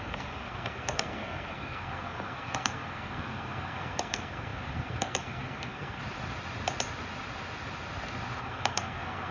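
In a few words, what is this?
computer mouse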